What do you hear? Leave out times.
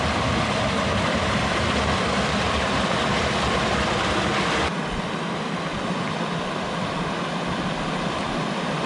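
Creek water pouring over small falls and cascades into pools, a steady rush.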